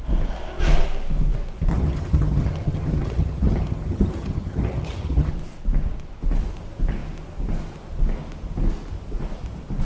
Schwäbisch Gmünd, Deutschland - walk
A short audio impression of a walk through the containers of the HfG.
Schwäbisch Gmünd, Germany